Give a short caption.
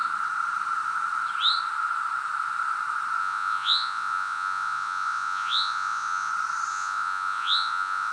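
Chorus of Brood II 17-year periodical cicadas: a loud, steady, unbroken drone.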